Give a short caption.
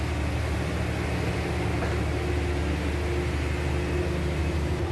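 Running noise inside a moving passenger train coach: a steady low rumble from the wheels and track, with a constant hum over it.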